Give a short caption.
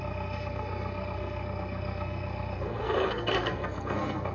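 Datsun forklift's engine idling steadily.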